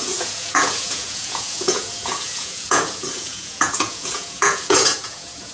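Steel spoon scraping and clinking against a stainless-steel kadhai as onion, tomato and spices are stirred in hot oil, about one stroke a second over a light sizzle. It quietens in the last second.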